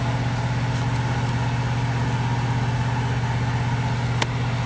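Steady low machine hum that keeps an even pitch, with a single sharp click about four and a half seconds in.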